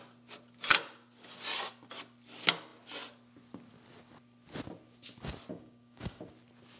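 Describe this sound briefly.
Sheet-metal chip shield scraping and sliding over the cast-iron saddle of a milling machine as it is fitted by hand, with metal-on-metal clinks and knocks.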